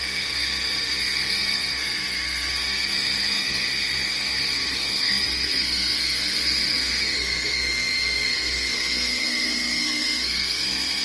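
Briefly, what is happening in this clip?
Ryobi cordless dual-action polisher running steadily with a motor whine as it works polish into a car's paint.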